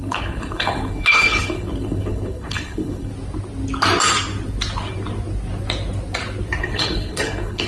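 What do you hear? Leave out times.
Close-miked eating: wet chewing and lip smacks of fried puri and kachori with potato curry. It makes a steady run of short clicks and smacks, with a few louder ones.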